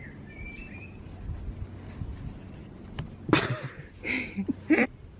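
A pug puppy sniffing and snuffling close to the microphone: a few short, breathy sniffs in the second half.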